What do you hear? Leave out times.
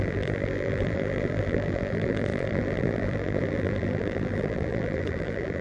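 Engine and road noise of a vehicle driving steadily along a road, with wind on the microphone; the engine's pitch stays much the same throughout.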